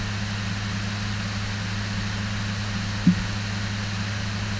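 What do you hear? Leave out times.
Steady low electrical hum with an even background hiss from the recording setup.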